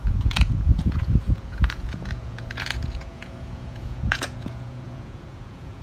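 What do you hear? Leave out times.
Handling noise from a handheld recording phone moved around a bicycle.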